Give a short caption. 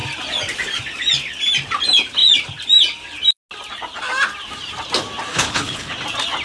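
A flock of Fayoumi chickens clucking and peeping steadily.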